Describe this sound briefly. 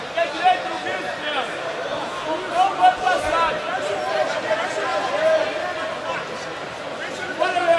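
Several people shouting in an indoor sports arena, raised high-pitched calls one over another above the crowd's murmur.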